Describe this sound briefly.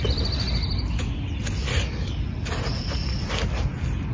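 Knife cutting into a watermelon: scattered short crunching and scraping strokes as the blade slices through the rind and flesh.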